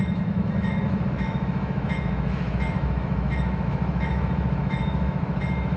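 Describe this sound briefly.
Diesel locomotive running steadily with rail noise.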